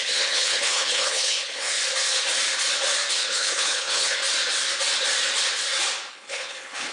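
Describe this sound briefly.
Rapid, even back-and-forth hand scrubbing strokes on the engine block of a Belarus 820 tractor, cleaning it before the cylinder liners are fitted.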